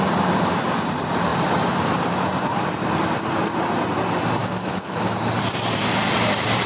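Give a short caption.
Polson Logging Company No. 2 steam locomotive idling: a steady hiss of escaping steam over a low hum, with a thin high whine throughout.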